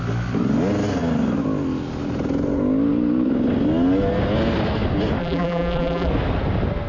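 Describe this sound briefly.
A vehicle engine running.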